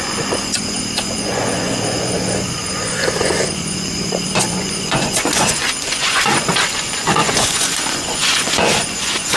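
Steady chirring of night insects, with clinks and clatter of metal mugs and a camping cook pot being handled. There are a couple of sharp clicks early on, and the clatter gets busier from about halfway through.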